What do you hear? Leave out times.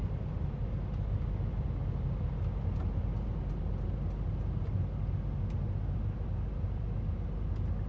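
Engine and road noise heard inside a school bus's cabin as it crawls in stop-and-go traffic: a steady low rumble.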